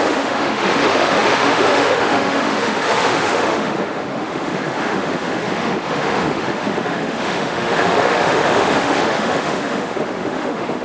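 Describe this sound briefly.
Wind buffeting the microphone over water rushing along the hull of a sailing yacht under way.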